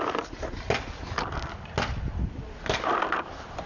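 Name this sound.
paintball player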